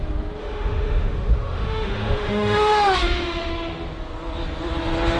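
Classic superbike racing motorcycles at full throttle, a pair climbing toward the camera and the leading bike passing close near the end. The engine note falls a few times, most sharply as that bike goes by.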